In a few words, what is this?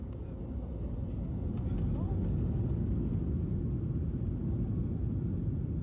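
jet engine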